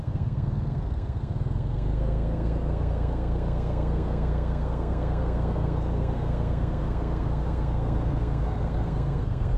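Small motor scooter's engine running steadily under way in city traffic, with a heavy low rumble of wind on the camera microphone; the sound swells slightly about one and a half seconds in.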